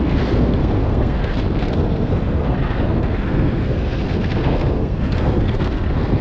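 Heavy wind buffeting on the microphone of a mountain bike descending fast, with the tyres rumbling over loose dirt and gravel and scattered crackles of stones and the bike rattling over the rough surface.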